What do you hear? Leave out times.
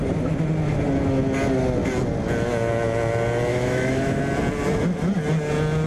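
Racing kart engine at full throttle on track, its pitch climbing on the straights and dropping sharply when lifting for corners, over and over.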